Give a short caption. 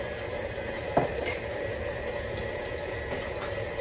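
KitchenAid stand mixer running steadily, its beater turning through cake batter in a stainless steel bowl as eggs are beaten in one at a time.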